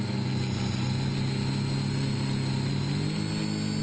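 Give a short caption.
Electric motors and propellers of an FPV model aircraft, heard from its onboard camera.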